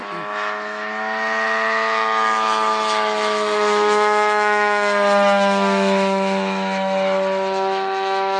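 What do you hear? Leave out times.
Giant-scale RC Yak 54's DLE-222 four-cylinder two-stroke gas engine and propeller running in flight, a steady buzzing drone whose pitch rises and falls with the throttle during 3D aerobatics.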